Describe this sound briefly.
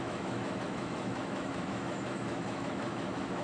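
Web printing press line with its Tamarack splicer running: a loud, steady machine noise with a low hum.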